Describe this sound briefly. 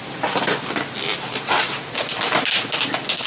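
Cardboard shipping box and its plastic wrapping rustling, crinkling and scraping in irregular bursts as the box is cut open and cats paw and push into it, with scattered taps and one sharp knock.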